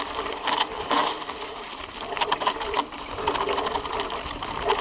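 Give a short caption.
Mountain bike descending a rough trail: continuous rattling and clatter of the bike, with the tyres crunching over dry leaves, stones and gravel.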